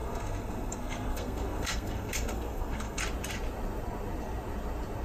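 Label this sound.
handling parts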